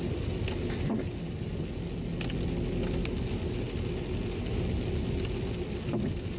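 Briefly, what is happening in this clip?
A car driving on a wet road in the rain, heard from inside the cabin: a steady low rumble with tyre hiss.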